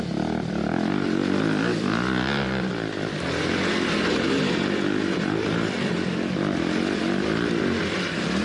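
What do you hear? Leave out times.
Hero Xpulse 200's single-cylinder engine running steadily off-road, its pitch rising and falling with the throttle as the bike picks its way over rocks and shallow water.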